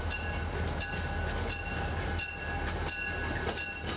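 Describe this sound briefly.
MBTA diesel commuter train approaching and rolling past close by, with a steady low rumble throughout.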